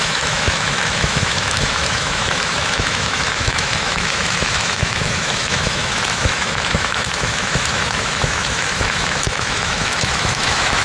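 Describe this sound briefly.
Ground pork and green onions sizzling steadily in a cast-iron skillet.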